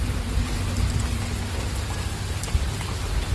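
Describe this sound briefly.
Steady rain falling on trees and leafy undergrowth, an even hiss with single drops ticking through it and a low steady rumble underneath.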